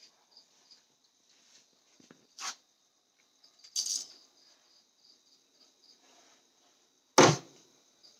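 Insects chirping in a steady, evenly pulsing high trill. A few sharp knocks stand out, the loudest about seven seconds in.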